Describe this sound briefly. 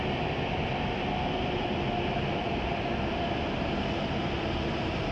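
W7 series Shinkansen train pulling slowly into the platform.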